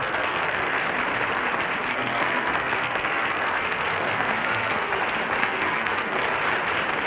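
Studio audience applauding steadily, with the muffled, narrow sound of an old television recording.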